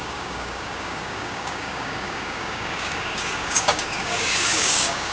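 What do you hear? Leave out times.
Steady low drone of an MCI D4000 coach's Detroit Diesel Series 60 engine, heard from inside the bus.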